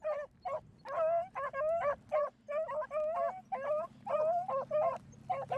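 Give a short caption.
Beagles baying on a rabbit's scent trail.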